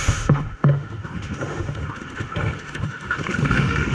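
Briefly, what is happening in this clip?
Scuba diver breathing through a regulator underwater.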